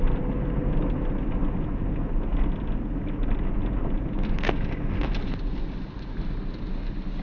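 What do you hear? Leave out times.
Steady engine and road noise heard from inside a car's cabin while it drives slowly along a street.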